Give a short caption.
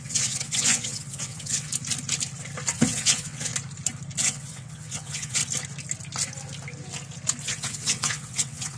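Shallow water splashing in many quick, irregular bursts as a hand scoops through a crowded tub of live climbing perch (Vietnam koi) fingerlings and the fish flap and wriggle. A steady low hum runs underneath.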